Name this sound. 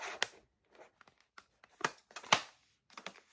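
packaging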